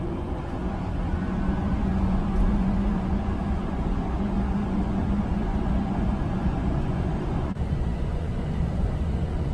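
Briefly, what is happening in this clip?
Cabin noise inside a VDL Citea electric bus on the move: a steady low rumble of road and drive noise with a faint high electric-motor whine.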